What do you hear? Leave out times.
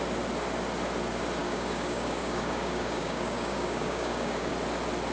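Fedders-built Maytag 8,000 BTU window air conditioner running steadily with its compressor and fan on: an even rush of fan air over a constant hum. The unit is cooling well, putting out air around 38 degrees.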